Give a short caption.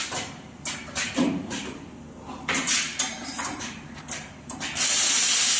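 Automatic diamond saw blade laser welding machine at work.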